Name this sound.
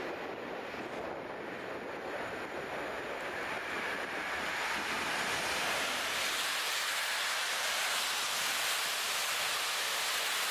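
passenger train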